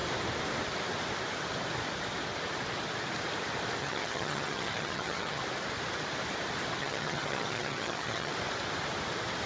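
River water rushing over rapids, with a small waterfall spilling into the river: a steady, even rush of white water.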